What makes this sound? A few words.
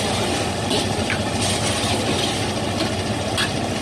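exhaust fan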